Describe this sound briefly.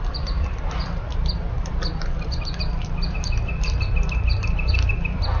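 Small forest birds calling.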